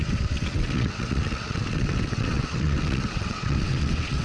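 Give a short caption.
Motorcycle running steadily under way, with a steady high whine above its sound and wind rumbling on the microphone.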